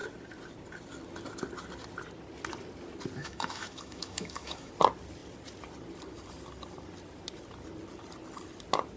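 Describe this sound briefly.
Hands stretching and pulling a stringy slime in a plastic bowl, with scattered sharp clicks and pops.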